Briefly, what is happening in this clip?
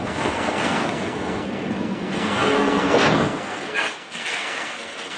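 Freight train of covered hopper cars rolling past close by.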